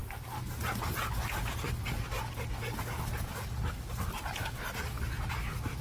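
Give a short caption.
Rottweiler panting hard while running after a lure, over a steady low rumble.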